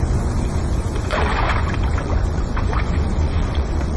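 Water splashing at a landing net held in the water: one longer splash about a second in, then a few short small splashes, over a steady low rumble of wind on the microphone.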